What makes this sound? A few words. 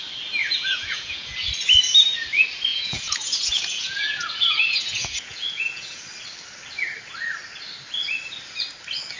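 birds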